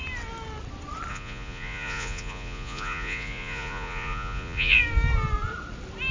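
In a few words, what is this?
cat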